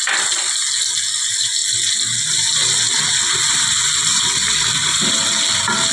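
Chopped onion sizzling and crackling in hot oil with cumin seeds, with a spoon stirring through it and a couple of sharp clicks.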